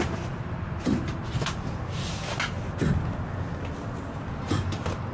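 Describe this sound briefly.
School-bus seat belts being pulled out of their seat-back retractors and let reel back in.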